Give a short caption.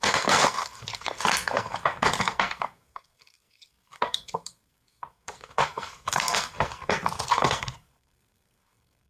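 A Hot Wheels Monster Jam toy truck's blister-card packaging being torn and crinkled open by hand, in several bursts of tearing and crackling plastic and card with short pauses between them.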